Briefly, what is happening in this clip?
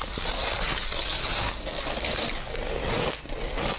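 Fluffy white ice being bitten and chewed close to the microphone: dense, irregular crunches one after another, with brief pauses between bites.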